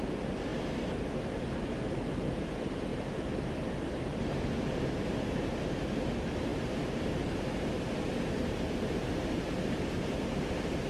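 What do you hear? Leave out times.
TEP70 diesel locomotive's engine running steadily: a loud, even rumble with a faint steady hum.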